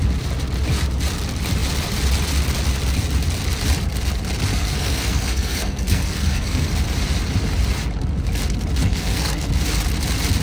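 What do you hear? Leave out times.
Road vehicle noise.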